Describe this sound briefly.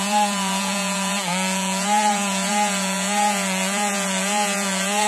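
Two-stroke Stihl chainsaw revving up and cutting through a log at full throttle, the engine note wavering under the load of the cut.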